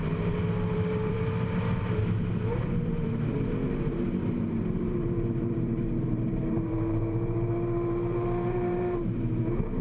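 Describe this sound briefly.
AC Cobra's V8 racing engine heard from inside the open cockpit, its pitch climbing under throttle and falling back again and again through the corners.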